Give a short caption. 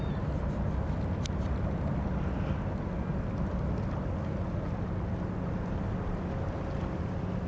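Steady low rumble of a boat engine.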